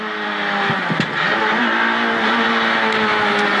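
Renault Clio R3 rally car's four-cylinder engine heard from inside the cabin, pulling steadily at high revs. A single sharp click comes about a second in.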